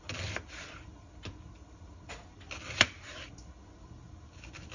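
Kitchen knife slicing a red onion into thin slices on a plastic cutting board: a few short crisp cuts and taps of the blade on the board, the sharpest about three seconds in.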